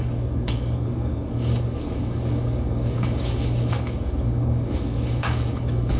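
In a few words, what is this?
spice shaker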